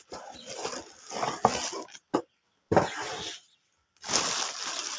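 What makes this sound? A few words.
plastic bag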